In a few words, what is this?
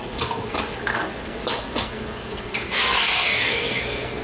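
power drill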